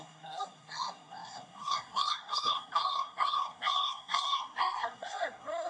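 Three-week-old German Shepherd puppy crying in a long run of short whimpering yelps that rise and fall in pitch, about two or three a second, getting louder and higher in the middle before easing off.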